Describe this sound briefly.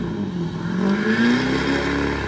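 Truck engine revving hard during a burnout.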